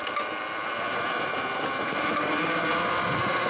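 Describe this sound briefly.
Electric dirt bike's motor whining under way, its pitch rising and falling as the speed changes, with scattered low knocks beneath it.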